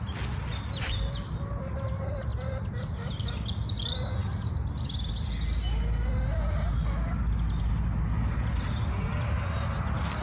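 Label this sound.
rooster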